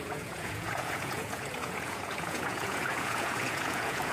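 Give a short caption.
Water splashing and churning as a dense crowd of pond fish thrash at the surface for feed poured in by hand: a steady wet pattering that slowly grows louder.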